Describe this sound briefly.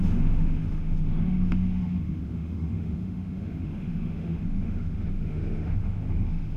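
ATV engines idling, with engines revving up and down several times.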